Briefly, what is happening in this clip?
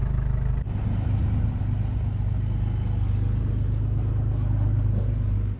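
A vehicle engine running, heard from inside the cab.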